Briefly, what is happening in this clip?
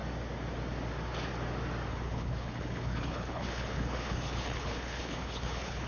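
Motorboat engine running steadily under way, a low even hum.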